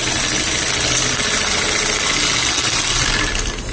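Wilesco-built twin-cylinder compound model steam engine running on live steam: a steady hiss of steam with faint clicking from the running engine, growing slightly louder and then dropping away near the end.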